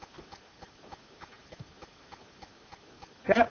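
A quick, even series of light clicks or taps, about three a second, with a short burst of a voice near the end.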